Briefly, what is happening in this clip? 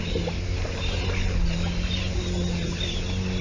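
Many small birds chirping and twittering, with wind rumbling on the microphone.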